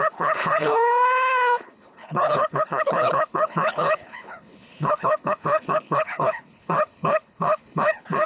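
Goose calls blown hard to bring in a flock of lesser Canada geese: fast runs of clucks, about five a second, with one long drawn honk about a second in and a brief lull a little past the middle.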